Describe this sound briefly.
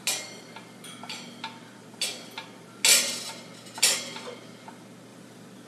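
Scattered sharp clicks and metallic clinks from a pet parrot moving and playing in its wire cage.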